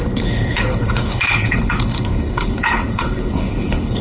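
Light, irregular metallic clicks and taps of timing-chain links on a Dodge Dakota 3.7 V6's crankshaft sprocket as the chains and sprocket are worked into place by hand, the sharpest click about one and a half seconds in.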